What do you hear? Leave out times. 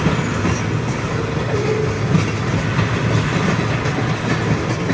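Railway tank cars of a freight train rolling past: a steady rumble of steel wheels on rail, with a constant run of clicking and clacking as the wheels cross the rail joints.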